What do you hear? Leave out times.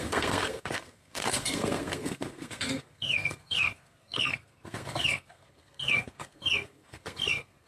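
A flock of pigeons feeding on grain.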